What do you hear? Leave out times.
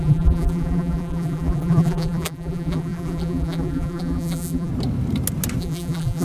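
The 1987 Buick LeSabre's 3.8-litre V6, heard from inside the cabin while driving with the hood removed, so the engine is much louder than usual.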